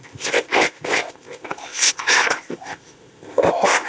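Crinkling and rustling of a British Army ration retort pouch handled and worked open by hand, in short irregular bursts.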